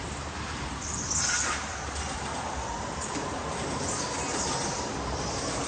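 Electric go-kart driven at speed through corners, heard on board: a faint motor whine that rises and falls in pitch over the rolling and wind noise, with high-pitched tyre squeal on the smooth track about one and a half seconds in and again a little past the middle.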